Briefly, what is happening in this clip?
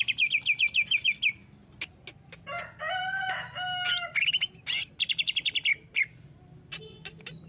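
Greater green leafbird (cucak ijo) singing: loud bouts of fast rattling trills of rapidly repeated high notes, broken by single sharp notes and falling whistles.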